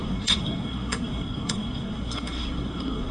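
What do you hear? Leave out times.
A person chewing a mouthful of doughnut close to the microphone.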